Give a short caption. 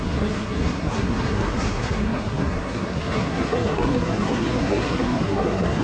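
Freight train cars rolling past, a steady noise of wheels on rail with scattered faint clicks from the wheels crossing rail joints.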